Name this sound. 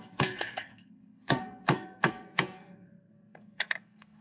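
hammer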